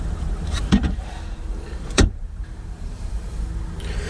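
Two sharp plastic clicks about a second apart, the second louder: the center console lid of a 2011 Jeep Wrangler Unlimited being unlatched and shut, over a low steady rumble.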